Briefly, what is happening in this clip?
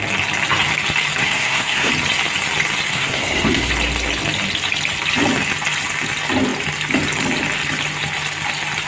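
Sliced onions sizzling in hot oil in a steel kadai: a steady crackling hiss.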